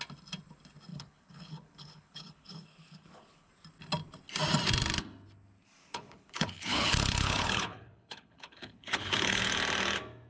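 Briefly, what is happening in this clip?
Cordless impact wrench hammering bolts down on a round filter cover on an excavator's steel deck.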